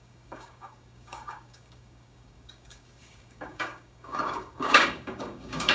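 Kitchen prep handling: a few faint knife clicks on the table, then from about three and a half seconds in louder rustling and clattering as plastic bowls and cut herbs are moved around.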